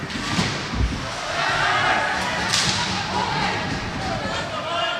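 Ice hockey play in an indoor rink: sharp knocks of stick, puck and boards, the loudest about two and a half seconds in, over a noisy rink hum, with voices calling out from players and spectators.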